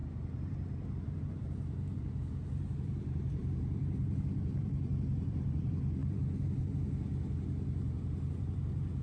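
Dodge Charger Scat Pack's 392 HEMI V8 idling steadily through an exhaust fitted with Dynomax Bullet resonators, sounding smooth and deep. It grows a little louder about three seconds in.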